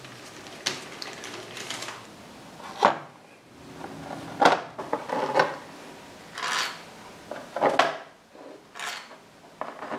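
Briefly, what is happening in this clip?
Cam cover screws on a Harley-Davidson Sportster being undone with a hex-bit driver.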